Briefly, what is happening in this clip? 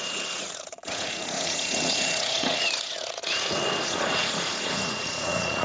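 Electric fillet knife running, a steady high-pitched motor whine with the buzz of its reciprocating blades, as it cuts lengthwise through a striped bass.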